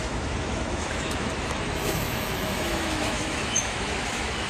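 Steady road traffic noise from cars on the street below, a continuous hum with a faint engine note drifting in pitch near the middle.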